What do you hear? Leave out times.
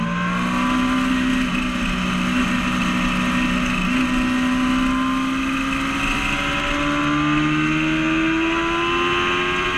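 Yamaha R6 (5EB) 600 cc inline-four engine at speed, heard from the bike itself, its note rising and falling as the revs climb and drop.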